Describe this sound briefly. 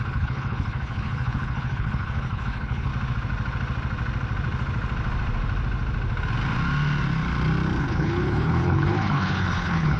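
Archive AM60 125cc café racer's single-cylinder engine idling steadily.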